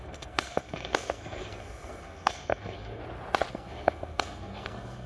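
Fireworks going off: an irregular string of sharp cracks and pops, about a dozen in five seconds, over a steady low hum.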